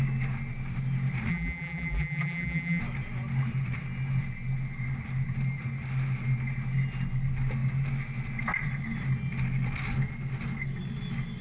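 Boat engine running steadily, with a single sharp click about eight and a half seconds in.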